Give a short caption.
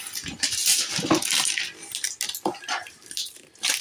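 Wrapper being torn off a boxed plastic carrying case by hand, in irregular short rustling bursts.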